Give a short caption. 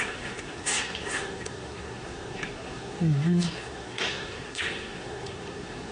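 A person eating shrimp from a seafood boil: wet mouth clicks and lip smacks while chewing.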